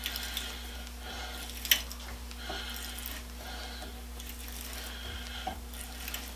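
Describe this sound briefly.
Hand die in a die stock cutting thread onto a metal rod held in a vise.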